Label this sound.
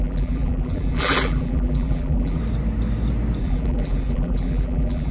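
warning beeper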